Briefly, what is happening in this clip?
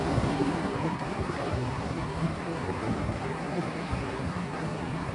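Sea waves breaking and washing up a sandy beach, a steady rush of surf, with faint voices of people in the water.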